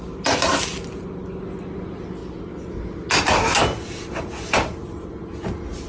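Metal kitchenware clinking and clanking: a sharp clank under half a second in, a quick cluster of three a little past halfway, and one more a second later.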